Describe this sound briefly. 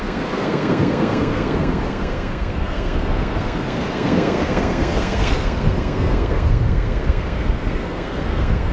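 Sea waves washing against shoreline rocks, with wind buffeting the microphone in a steady low rumble.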